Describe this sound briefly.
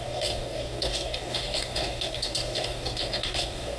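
Typing on a computer keyboard.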